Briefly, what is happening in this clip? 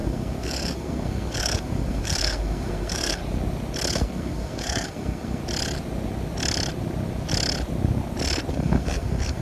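Young kitten purring steadily while suckling on a blanket.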